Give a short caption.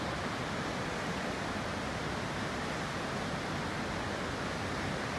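Water pouring down a stepped stone dam spillway and churning in the pool below: a steady, even rush with no breaks.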